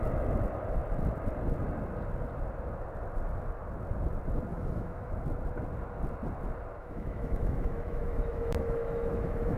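Boeing 777-300ER's GE90 turbofan engines running, a steady low rumble with a whine that grows stronger near the end. A single sharp click sounds close to the end.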